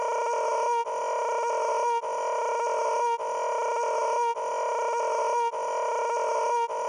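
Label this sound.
sound loop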